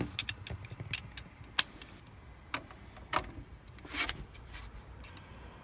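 Metal clicks and clinks of a torque wrench and socket being handled and fitted onto a bolt: one sharp click at the start, then scattered lighter clicks, with a small cluster about four seconds in.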